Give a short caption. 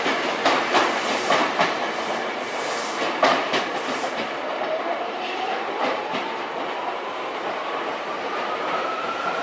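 Tokyu 5000 series electric train rolling out slowly, its wheels clicking over rail joints and points in a steady clickety-clack.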